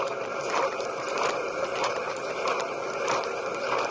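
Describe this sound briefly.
Water jets spraying inside a running dishwasher, hissing and splashing against the racks, the walls and the camera.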